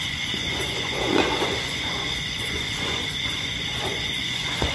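Steady high-pitched chirring of night insects. A few brief soft noises stand out over it, the most noticeable about a second in.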